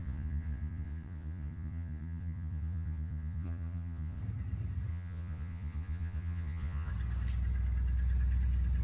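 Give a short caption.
A vehicle or machine engine running nearby with a steady low rumble.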